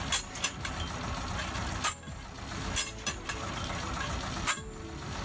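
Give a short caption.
Shell and auger drilling rig's engine running steadily.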